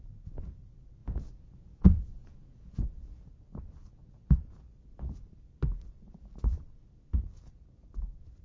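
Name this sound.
thuds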